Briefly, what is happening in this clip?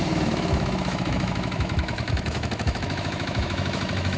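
IMT 509 walking tractor's single-cylinder diesel engine running steadily, a rapid, even knock of firing strokes.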